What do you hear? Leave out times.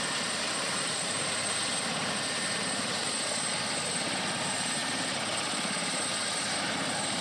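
Eurocopter AS532 Cougar helicopter on the ground with its twin turboshaft engines and main rotor running at idle: a loud, steady rush of turbine and rotor noise with faint steady high tones.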